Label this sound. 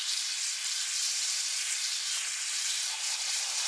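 firework fountain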